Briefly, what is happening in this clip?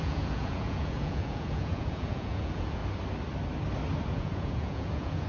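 SMRT C151B electric metro train pulling slowly away from an elevated station. A low hum from its traction equipment steps in pitch over a steady rushing noise.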